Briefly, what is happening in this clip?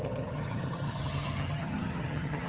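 Car engine running at a low, steady pitch.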